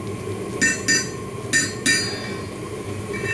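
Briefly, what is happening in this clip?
Hand hammer striking a red-hot steel bar over the horn of an anvil, bending the final curve of a hook.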